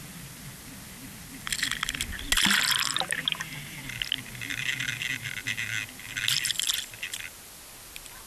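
Underwater recording from a camera on a fishing line: clusters of knocks, clicks and rattles as the rig moves against the camera, loudest about two and a half seconds in and again at about six and a half seconds. Under them runs a low wavering hum that fades out near the end.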